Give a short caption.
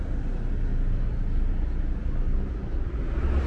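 Honda Spada minivan driving past close by.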